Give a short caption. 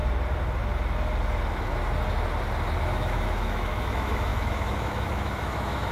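Diesel engine of a Freightliner semi-truck running steadily, a continuous low rumble.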